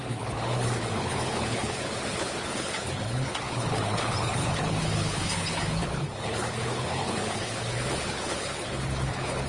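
Diesel engine of a Komatsu crawler bulldozer working under load. Its note rises about three and a half seconds in and falls back about two seconds later, with scattered sharp knocks over the engine.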